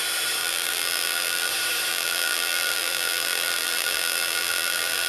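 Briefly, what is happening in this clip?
Handheld craft heat tool (embossing heat gun) running steadily with a fan hiss and hum, drying wet paint on a paper tag.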